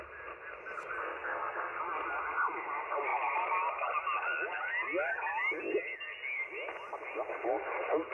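Icom IC-706MKII HF transceiver's speaker giving out single-sideband voices on the 40-metre band while the tuning dial is turned. The narrow, telephone-like voices slide up and down in pitch as stations pass in and out of tune.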